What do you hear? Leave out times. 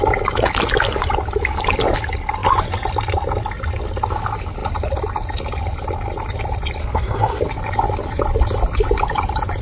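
Shallow pond water splashing and lapping around a large koi held by hand in the water, with a few brief, louder splashes.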